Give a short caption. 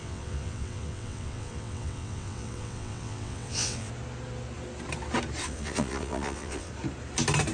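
A steady low machine hum throughout.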